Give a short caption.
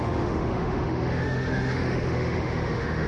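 Go-kart engine running hard during a race, its note rising and falling repeatedly as the kart accelerates and slows.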